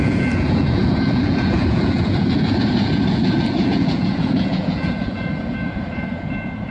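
Double-stack intermodal freight cars rolling past on steel rails, a dense rumble that fades from about five seconds in as the end of the train passes and moves away. A steady high ringing tone runs throughout.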